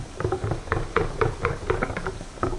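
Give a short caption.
Balloon whisk mixing partly whipped heavy cream into orange pastry cream in a glass bowl, a stage in making orange mousse.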